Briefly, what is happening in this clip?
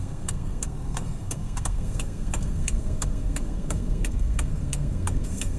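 Steady low engine and road noise heard from inside a car in heavy rain.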